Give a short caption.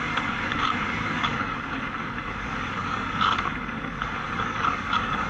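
Onboard sound of a Yokomo DRB electric 1/10 RC drift car running, heard from a camera mounted on its body: a steady drivetrain and motor hum mixed with tyre noise on asphalt. A few sharp knocks stand out.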